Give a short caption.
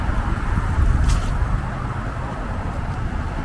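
Road traffic: a steady rumble of cars, with several passing close by, their tyre and engine noise swelling and fading a few times.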